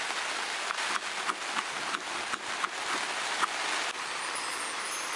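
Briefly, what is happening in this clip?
Heavy rain falling in a steady hiss.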